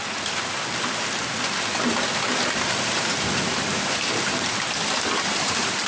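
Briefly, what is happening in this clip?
Heavy hail and rain pelting down: a dense, steady hiss full of small sharp impacts.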